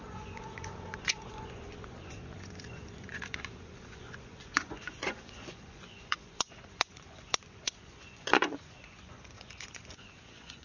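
Duck eggshells being cracked and picked apart by hand: a run of sharp clicks and crackles, with a few louder cracks.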